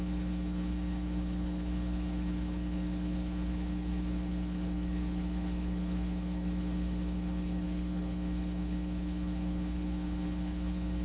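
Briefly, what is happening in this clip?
Steady low electrical mains hum with a faint hiss, unchanging throughout; the silent film has no sound of its own.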